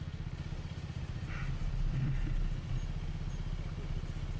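Dirt bike engine idling with a steady, even pulse, getting a little louder about two seconds in.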